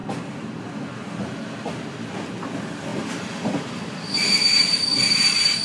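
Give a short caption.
Passenger train rolling slowly on the rails with a low rumble.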